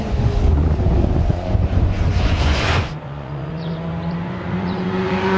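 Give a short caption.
Nissan Micra rally car's engine revving hard through a stage.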